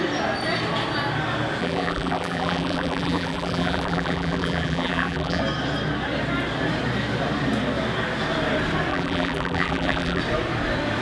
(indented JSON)
{
  "title": "Lázně, Bus Stop",
  "date": "2011-05-18 10:24:00",
  "description": "Its site-specific sound instalation. Sounds of energic big cities inside bus stops and phone booths in small town.\nOriginal sound record of Barcelona by",
  "latitude": "49.47",
  "longitude": "17.11",
  "altitude": "228",
  "timezone": "Europe/Prague"
}